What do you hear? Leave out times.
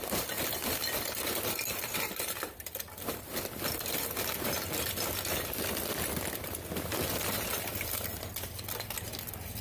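Charcoal pieces being poured into a gravity-fed smoker's charcoal chute, a steady dense clatter of hard chunks knocking together and against the metal.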